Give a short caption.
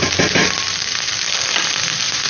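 Shallots and garlic cloves sizzling and crackling in a little oil in a non-stick frying pan.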